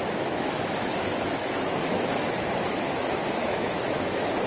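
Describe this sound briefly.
Stream water running in a steady, even rush.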